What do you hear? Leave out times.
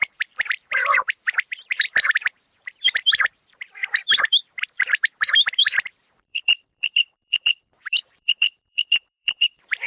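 Common quail calling: runs of short, evenly spaced, clear high notes alternate with denser, harsher bursts of calls.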